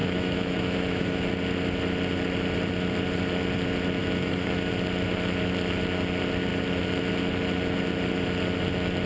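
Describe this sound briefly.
Rotax 503 two-cylinder two-stroke engine of a Quicksilver GT400 ultralight running steadily at full takeoff power, through the takeoff roll and climb-out.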